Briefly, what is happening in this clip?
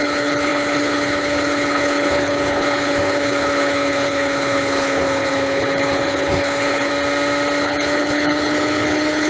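Honda Magna's V4 engine running steadily at highway cruising speed, heard as a steady whine with overtones over wind and road noise.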